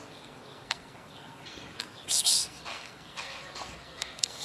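A ginger-and-white cat gives one loud meow about two and a half seconds in. A few faint sharp clicks follow near the end.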